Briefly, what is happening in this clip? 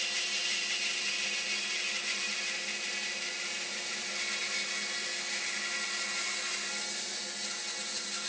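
Bandsaw running and cutting slowly through a thick wooden block.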